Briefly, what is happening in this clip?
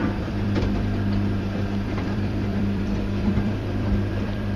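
Candy CT106 top-loading washing machine starting its cycle after its door-lock switch was replaced.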